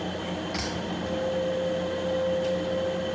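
Steady room hum with a faint held tone, and a sharp click of poker chips knocking together about half a second in as a stack is lifted off the felt table.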